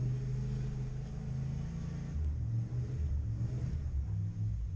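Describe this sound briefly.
Ford F-250 pickup's big-block 460 V8 engine being driven on ice, revving up and down repeatedly with its pitch rising and falling.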